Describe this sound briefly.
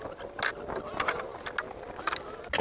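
Irregular sharp knocks and taps of wooden boat timbers being handled and struck, over a faint wavering hum.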